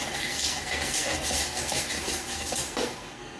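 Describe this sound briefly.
Lime half twisted and pressed on a plastic hand reamer juicer.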